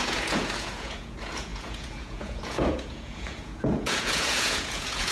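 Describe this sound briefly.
Plastic carrier bags rustling and crinkling as they are handled, in two stretches, with a few knocks of things being set down on a counter.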